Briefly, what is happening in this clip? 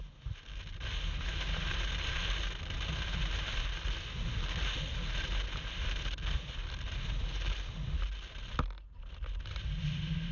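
Turbocharged Chrysler PT Cruiser driving across a rough grassy field, its engine and tyre noise steady and loud, heard from a camera held out of the passenger window.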